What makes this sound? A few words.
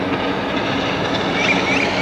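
motor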